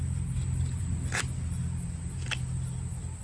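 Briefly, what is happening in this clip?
Knife carving the tip of a cedar bow-drill spindle to a point.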